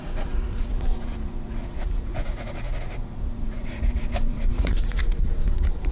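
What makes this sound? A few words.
pencil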